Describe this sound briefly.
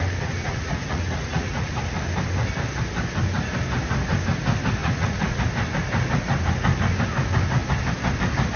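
Former White Pass & Yukon No. 70 steam locomotive working, its exhaust chuffing in a fast, even rhythm that grows louder as it nears.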